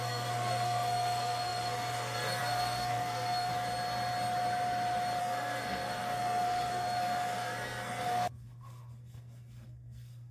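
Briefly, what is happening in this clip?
Red corded stick vacuum cleaner running steadily with a high motor whine as its nozzle goes over fabric sofa cushions.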